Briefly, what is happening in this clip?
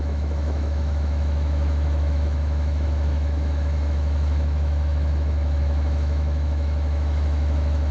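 Fishing boat's engine running steadily: a loud, unchanging low drone with a steady hum above it.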